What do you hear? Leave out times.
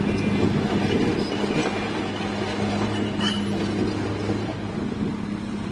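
Komatsu PC200-8 excavator tracking across the ground: its six-cylinder diesel engine runs with a steady hum, under the irregular clanking rattle of its steel tracks.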